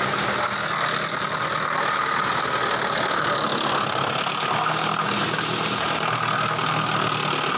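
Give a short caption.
Electric-motor-driven drum wood chipper running while chipping sawmill waste wood fed into its hopper: a steady machine hum over a continuous rushing noise.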